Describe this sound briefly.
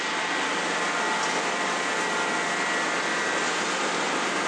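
Closed-die forging press running in a forge shop: a steady mechanical drone with a few held whining tones.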